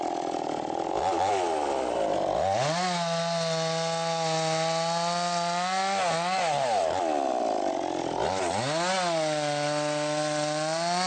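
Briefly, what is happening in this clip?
Two-stroke petrol chainsaw crosscutting a large albizia log, running hard under load. Its engine pitch dips and climbs back several times as the chain bites into the wood.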